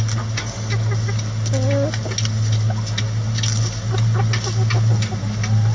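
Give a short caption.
Hens clucking while they peck at a hanging cabbage, with sharp pecking clicks scattered throughout, over a steady low hum.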